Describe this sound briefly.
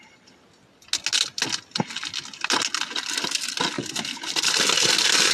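Plastic shrink wrap being torn and crinkled off a DVD case: a few sharp clicks.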